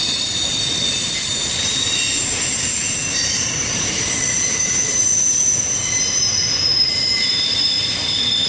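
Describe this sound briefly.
Steel wheels of a CSX double-stack intermodal freight train squealing as the cars round a curve. Several high, steady squeals at different pitches overlap, starting and stopping one after another, over the constant rumble of the rolling cars.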